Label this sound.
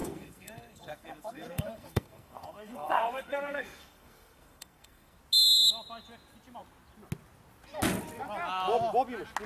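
whistle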